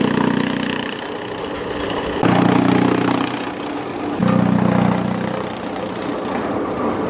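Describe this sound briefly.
Chaff cutter (straw chopper) running steadily and chopping corn stalks fed along its conveyor; the machine runs again after being repaired with a new, slightly smaller drive belt. Its hum shifts a few times as the load changes.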